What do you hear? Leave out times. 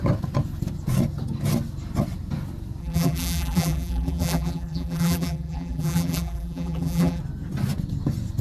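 Cleaver chopping on a thick round wooden chopping block.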